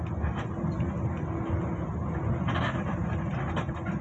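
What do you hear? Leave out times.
Moving passenger bus heard from inside the cabin.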